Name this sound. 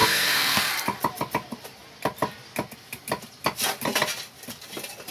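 fish cleaning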